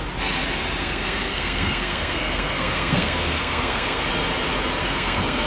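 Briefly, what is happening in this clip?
Compressed-air spray wand hissing as it blows oil undercoating into the inside of a pickup's tailgate, mostly air with a little product. It sprays in two long bursts.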